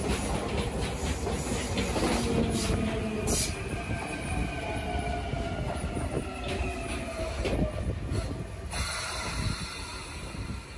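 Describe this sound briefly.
Sotetsu 9000-series electric commuter train running into the station past the camera and slowing to a stop. Its wheels clack over the rail joints, and its motor whine falls in pitch as it brakes.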